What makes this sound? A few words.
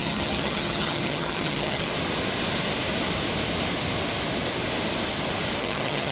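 waterfall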